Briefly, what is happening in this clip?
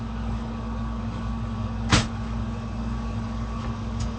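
Steady hum of a running air-conditioner unit, with a few sharp knocks and clatters of things being handled now and then.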